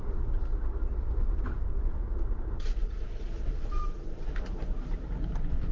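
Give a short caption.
Steady low rumble inside an Amtrak Superliner sleeper car as the train runs.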